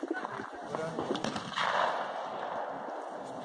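A single gunshot, one sharp crack a little before the middle, with people talking in the background.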